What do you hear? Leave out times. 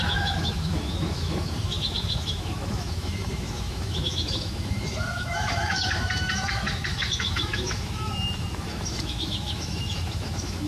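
Small birds chirping over and over in short high notes, with two stretches of a rapid buzzing trill and occasional chicken clucks, over a steady low background rumble.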